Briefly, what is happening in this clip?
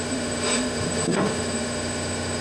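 Steady electrical mains hum with a stack of overtones, low in level.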